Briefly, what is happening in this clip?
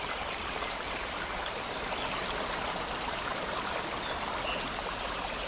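Shallow stream running steadily over a rocky bed.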